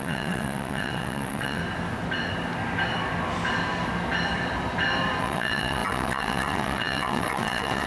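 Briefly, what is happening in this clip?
An NJ Transit commuter train led by a PL42AC diesel locomotive pulls into the station, growing louder as it nears.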